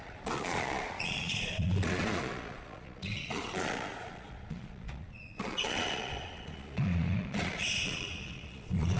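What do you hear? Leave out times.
A squash rally: the ball struck by rackets and smacking the front and side walls again and again, each hit ringing in the enclosed court. Short, high squeaks of court shoes on the wooden floor come now and then.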